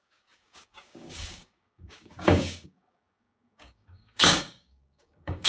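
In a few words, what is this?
stapler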